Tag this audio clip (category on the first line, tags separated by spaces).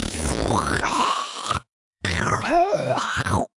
Speech > Solo speech
choking scary